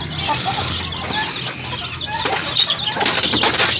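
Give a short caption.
Backyard chickens flapping their wings.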